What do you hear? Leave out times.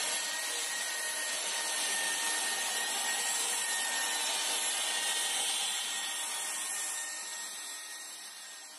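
A steady machine noise: a loud hiss with a high whine through it, in two stretches.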